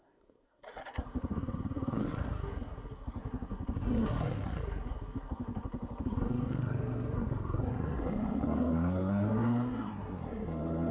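Bajaj Pulsar F250's 249 cc single-cylinder engine starting up about half a second in and idling, with one short rev about three and a half seconds in. It then pulls away, rising in pitch, dropping once near the end and rising again.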